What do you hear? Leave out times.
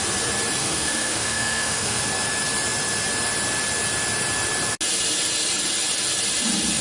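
Steady hiss from a switched-on DMG DMU 100 monoBLOCK five-axis machining center.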